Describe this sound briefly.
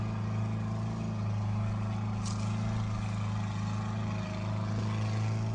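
Toyota LN167 Hilux's 5L four-cylinder diesel engine running steadily under load as the ute wades through floodwater.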